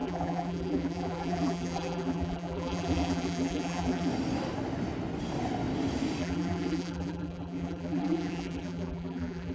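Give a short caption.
Sydney Trains double-deck electric trains on the tracks. A train rumbles past over the wheels and rails.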